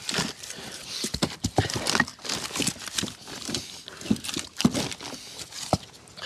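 Irregular wooden knocks and clatter of split firewood logs being handled and stacked, several sharp knocks a second at first, thinning out later.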